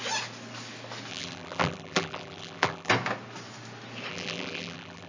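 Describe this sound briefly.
Clicks and knocks of plastic film cans being handled and set down.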